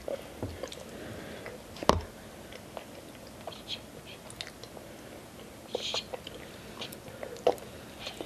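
Close-miked chewing and biting as chicken wings and noodles are eaten: wet mouth smacks and sharp little clicks, the loudest about one and a half seconds in and again near the end.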